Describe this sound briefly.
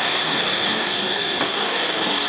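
Steady drone of forest insects with a constant high-pitched tone, plus a few faint clicks.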